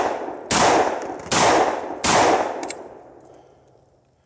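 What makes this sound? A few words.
shotgun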